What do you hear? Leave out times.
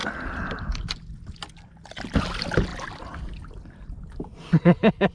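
Water splashing as a hooked grouper thrashes at the surface beside a kayak, in two noisy bursts during the first part.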